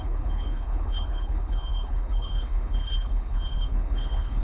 Guangfu Station, Guangfu Township - Refurbishment of the station
Traffic Sound, The station is being renovated